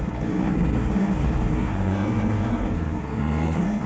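The Kubota's engine running steadily, its pitch dropping a little about two seconds in and again about three seconds in.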